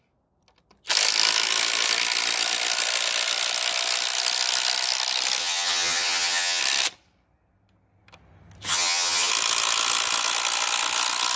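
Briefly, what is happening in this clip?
Kobalt XTR 24V brushless impact driver hammering 6-inch TimberLOK screws into wood at full speed.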